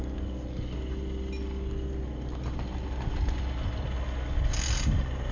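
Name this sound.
rope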